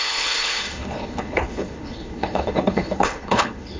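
Handheld belt file sander grinding the end of a steel chainstay tube, a steady hiss with a high whine that stops about a second in. Then a run of short clicks and knocks, the loudest a sharp click about three seconds in.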